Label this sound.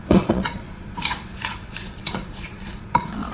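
spoon stirring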